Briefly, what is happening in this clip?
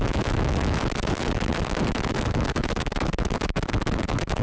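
Wind rushing over the camera microphone with a Yamaha Vixion's single-cylinder engine running underneath, ridden steadily at speed.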